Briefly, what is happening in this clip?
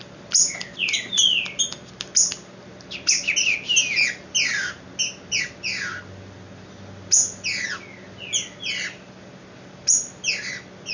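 Female green-winged saltator calling.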